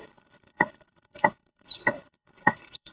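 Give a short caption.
Female northern cardinal cracking seeds close to the microphone.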